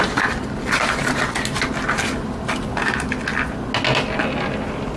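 Irregular clicks, crinkles and light clinks as packaged screen door sliders and small bagged metal hardware are handled on a tabletop, busiest about a second in and again near four seconds.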